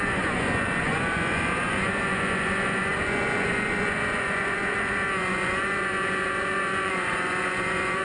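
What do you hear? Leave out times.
Motors and propellers of a twin-motor radio-controlled model airplane in flight, heard from a camera on its underside: a steady whine over rushing wind.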